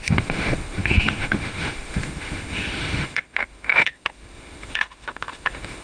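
Handling noise close to the microphone: irregular clicks, knocks and rubbing as fly line is cast and stripped in a small aluminium boat, with brief near-silent gaps about three and a half seconds in.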